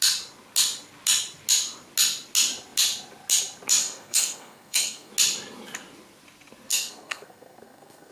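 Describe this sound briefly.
Large hand ratchet from a Gedore socket set being turned slowly so that its pawl clicks over one tooth at a time.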